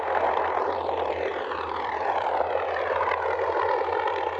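CH-53E Super Stallion helicopters flying with underslung loads: a steady rush of turbine and rotor noise, with a slow whooshing sweep that dips and rises again as the aircraft move.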